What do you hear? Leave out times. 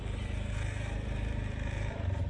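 A motor vehicle's engine runs steadily close by.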